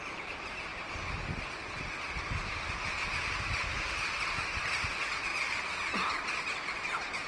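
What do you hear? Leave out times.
A large flock of crows calling all at once, a dense, continuous din of many overlapping caws.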